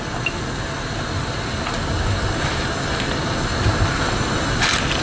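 Large stainless steel pot of pork backbones at a rolling boil: a steady bubbling hiss, with a few light clicks and a small cluster of sharper knocks near the end.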